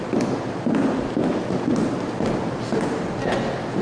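Footsteps on a wooden stage floor, about two steps a second, each a short knock.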